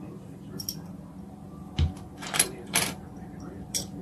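Plastic Lego pieces clicking and clattering as they are picked out of a loose pile by hand: a handful of separate faint clicks and short rattles, with a soft thump about one and a half seconds in.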